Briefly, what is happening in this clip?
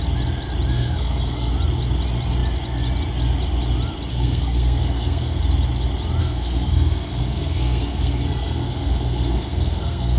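Evening chorus of frogs and insects, steady and dense, with scattered short chirping calls over it. A low rumble runs underneath.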